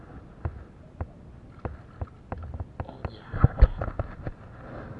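Spinning reel being cranked while a giant freshwater prawn is reeled in, with sharp clicks about every half second. About three seconds in the clicks come faster among knocks and rustling, the loudest a thump just before four seconds as the catch is lifted clear of the water.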